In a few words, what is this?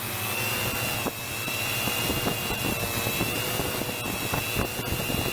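drone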